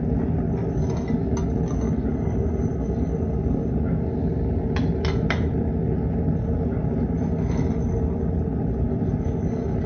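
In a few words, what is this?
furnace burner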